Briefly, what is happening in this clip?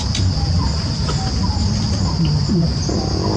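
Steady high-pitched drone of insects, with a few short animal calls over it.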